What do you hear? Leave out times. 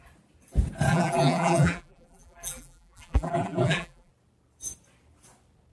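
Small dog play-growling in several short bursts while wrestling.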